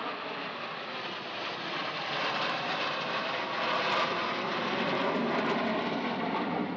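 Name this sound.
jet aircraft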